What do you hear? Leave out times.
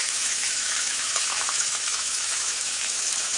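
Bacon strips sizzling on a Blackstone 22-inch tabletop propane griddle turned down to low heat: a steady crackling hiss of frying fat.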